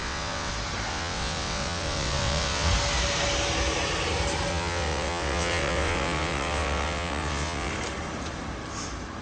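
Street traffic: a motor vehicle passing, its noise swelling in the middle and then fading.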